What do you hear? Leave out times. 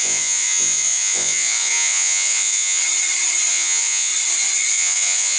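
Handheld angle grinder cutting through steel rebar, its disc giving a steady high-pitched whine without a break.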